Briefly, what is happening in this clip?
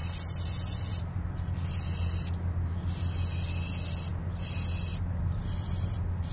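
Aerosol carburetor cleaner hissing through a red straw into a small-engine carburetor's holes and passages.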